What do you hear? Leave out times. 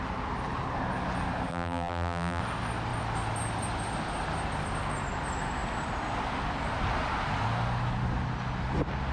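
Road traffic on a multi-lane city road: the engines and tyres of passing vehicles.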